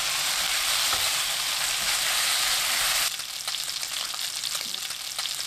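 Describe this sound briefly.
Sliced pork belly sizzling on high heat in a nonstick frying pan, stirred with a silicone spatula.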